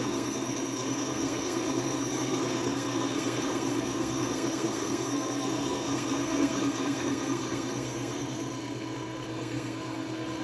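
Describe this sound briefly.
Vertical milling machine running steadily with an end mill cutting into the side of a hole in a metal plate, enlarging the hole.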